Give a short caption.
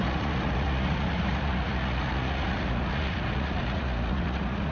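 Motorcycle riding through city traffic.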